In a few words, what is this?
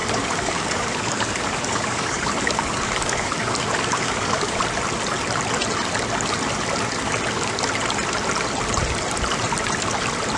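waterfall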